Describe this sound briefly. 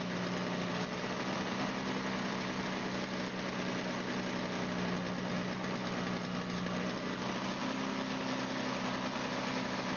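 Toro CCR 2450 snowblower's small two-stroke engine running steadily, its pitch wavering slightly a few times. It is running smoky, pouring out white exhaust smoke, on old fuel-oil mix after a cold start.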